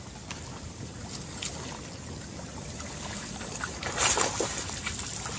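A hooked fish splashing and thrashing at the water's surface while being played on a pole line, with the loudest splash about four seconds in, over a steady outdoor hiss.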